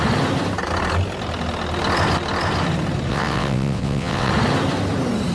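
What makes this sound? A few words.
truck engine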